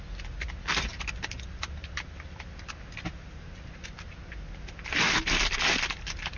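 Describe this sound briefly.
Plastic LEGO poly bags crinkling and paper instruction booklets rustling as they are handled. The sound comes in four soft bursts.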